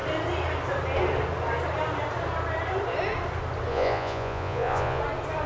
Fairhaven, Bellingham, WA, USA - Kids Playing Tag in Fairhaven Green
Kids playing tag in Fairhaven 'green'.